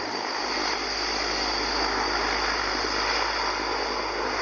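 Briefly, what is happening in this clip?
Transall C-160 transport aircraft's two Rolls-Royce Tyne turboprop engines running as it taxis.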